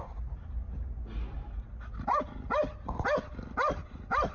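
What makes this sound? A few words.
dog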